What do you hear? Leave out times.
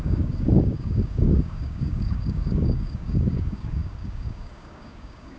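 A meadow insect trills steadily on a high, rapidly pulsing note.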